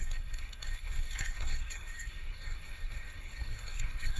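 A bicycle rolling along a trail, heard from a bike-mounted action camera: wind rumbles on the microphone, with scattered clicks and rattles from the bike.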